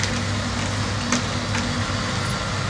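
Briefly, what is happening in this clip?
Two TT-scale model diesel locomotives (MTB ČD class 850) running together on analog DC with a steady low motor hum.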